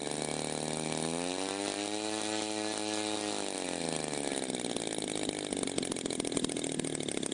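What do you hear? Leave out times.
RCGF 52 cc two-stroke twin-cylinder model aircraft engine starting on a hand-flipped propeller.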